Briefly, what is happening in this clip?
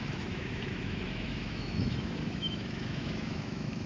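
Motorcycles and a heavy truck driving over a railway level crossing close by: several engines running.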